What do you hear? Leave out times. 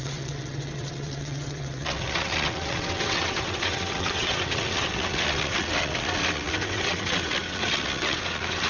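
Tractor-mounted Kadıoğlu branch shredder at work, its rotor breaking up pruned branches with a dense crackle of splintering wood over the steady drone of tractor and machine.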